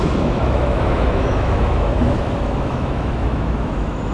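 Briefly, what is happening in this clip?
City street traffic: cars driving past on the boulevard, a steady rumble of engines and tyres.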